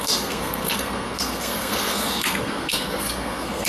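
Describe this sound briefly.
Eating sounds of two people eating rice and curry by hand: soft, scattered wet smacks and squishes of chewing and of fingers working the food, over a faint steady background.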